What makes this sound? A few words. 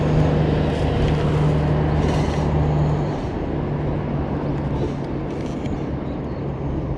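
engine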